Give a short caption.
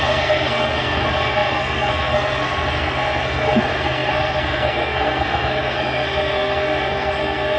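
New Holland 8060 tracked rice combine harvester at work harvesting.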